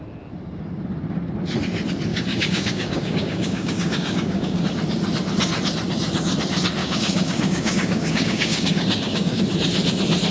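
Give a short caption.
Train of the C56 160 steam locomotive and an electric locomotive passing, with steam hissing and wheels clattering over rail joints.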